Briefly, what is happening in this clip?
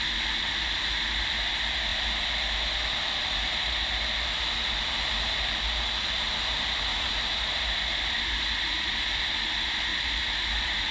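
Steady rush of airflow inside the cockpit of a FOX glider on aerotow, with a constant low rumble and a steady high hiss.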